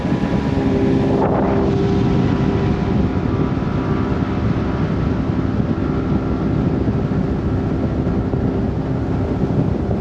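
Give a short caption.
Bass boat's outboard motor running steadily at speed, the boat up on plane during its first test run after restoration.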